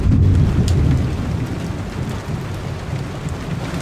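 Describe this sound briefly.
Thunderstorm.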